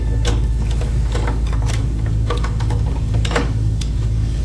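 Small, uneven metal clicks and taps of screws and a flathead screwdriver being worked at a sewing machine's needle plate, as the sensor plate is fastened down, over a steady low hum.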